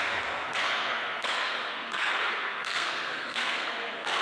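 Spectators clapping in a steady rhythm, about three claps every two seconds, each clap echoing in a large sports hall.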